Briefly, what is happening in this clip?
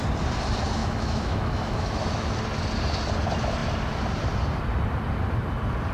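Airbus A321-200 jet airliner arriving to land.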